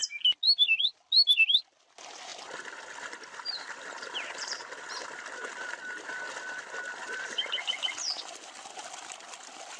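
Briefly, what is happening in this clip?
Birds chirping.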